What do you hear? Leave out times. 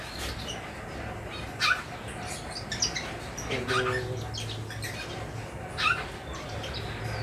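Small caged birds in an aviary chirping, many short high calls scattered throughout over a steady low hum.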